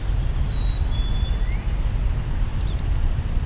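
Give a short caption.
A songbird whistling a clear two-note call.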